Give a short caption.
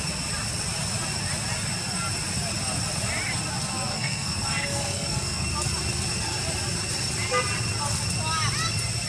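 Outdoor ambience.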